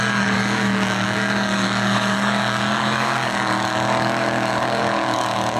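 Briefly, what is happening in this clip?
Mud bog truck's engine running hard and steady as the truck churns through a deep mud pit.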